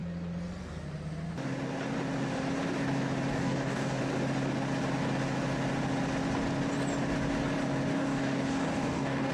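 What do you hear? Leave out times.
Cummins diesel engine of a 600-horsepower Kenworth C501 logging truck running under load, a steady deep drone.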